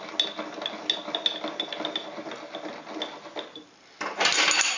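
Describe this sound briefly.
Steel saddle of a homemade lathe travelling along its bed on the leadscrew.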